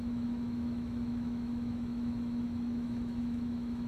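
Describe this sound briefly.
A steady hum at one constant pitch over a low, even rumble, unchanging throughout.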